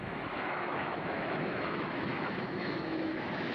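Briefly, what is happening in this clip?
Airbus A400M Atlas's four Europrop TP400 turboprop engines and propellers during a low flypast.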